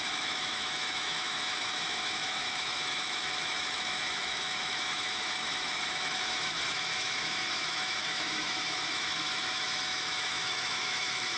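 Small metal lathe running steadily with a motor whine, cutting into a spinning aluminium workpiece. The cutting gets a little louder about six seconds in.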